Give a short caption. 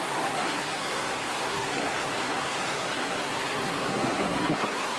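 Vehicle engine idling steadily while water sprays and splashes against the steel sides of an elephant transport truck's crate.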